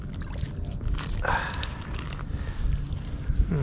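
Wind rumbling on the microphone, with a few faint clicks and a short higher-pitched sound about one and a half seconds in.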